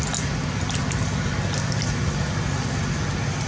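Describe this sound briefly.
Steady low motor hum with scattered faint clicks and ticks.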